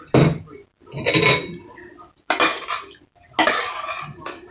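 Metal spoon clinking and scraping against a stainless steel saucepan as food is spooned out of it onto a plate of noodles: a sharp clank about a third of a second in, then several lighter clinks.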